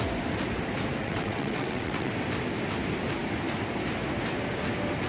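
Steady rush of river water pouring over rock rapids and a small waterfall.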